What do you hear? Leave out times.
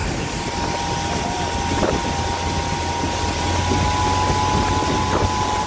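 Motorboat engine running steadily under way, a low drone with a faint steady whine above it, over the rush of water and wind buffeting the microphone.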